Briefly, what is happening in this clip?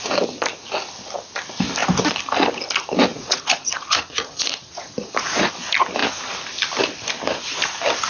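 Close-up eating sounds of whole roast chicken eaten by hand: repeated crunching bites and wet chewing, with many sharp irregular crackles.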